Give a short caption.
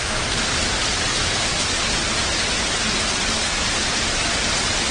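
Heavy rain pouring steadily, an even hiss of rain hitting a wet patio, steps and lawn.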